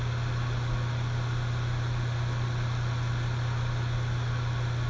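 Steady low electrical hum with a constant background hiss. No distinct screwdriver or handling sounds stand out.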